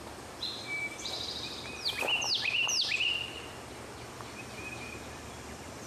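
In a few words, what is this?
bird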